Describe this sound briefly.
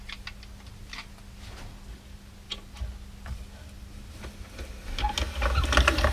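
Plastic paint edger pushed along a board.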